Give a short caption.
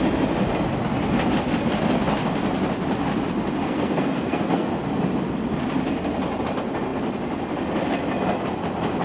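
Empty railroad flatcars rolling past at speed, their steel wheels clicking over the track in a steady, continuous run of rail noise.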